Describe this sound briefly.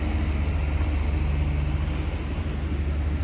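Motor vehicle engine and road noise heard from inside the cab.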